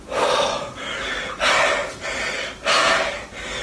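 A man breathing hard from exertion during a kettlebell set: three strong puffed exhales about 1.3 seconds apart, with softer breaths between them.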